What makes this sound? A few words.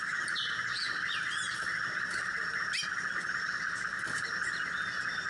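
songbird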